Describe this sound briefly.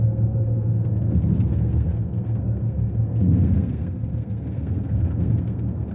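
City bus engine and road noise heard from inside the cabin while driving: a steady low rumble.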